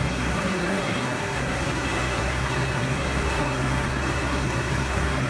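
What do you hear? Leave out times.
Caterpillar E120B hydraulic excavator's diesel engine running steadily under load while digging and loading dirt.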